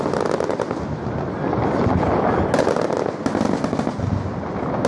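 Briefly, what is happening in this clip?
Large fireworks display: aerial shells bursting in a continuous, rapid series of loud bangs, one after another, over a steady rumbling wash.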